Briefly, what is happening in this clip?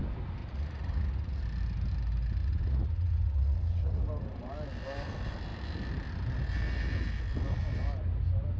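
Low, steady rumble of the boat's engines running, mixed with wind on the microphone, with several stretches of higher hiss.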